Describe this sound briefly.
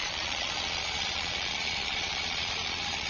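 Homemade band sawmill running steadily, its engine and band saw blade making a constant mechanical drone with a hiss above it.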